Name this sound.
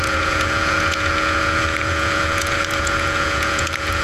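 motorcycle engine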